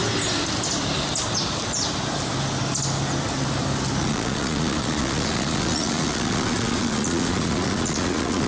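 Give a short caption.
Outdoor ambience with small birds chirping in quick looping calls.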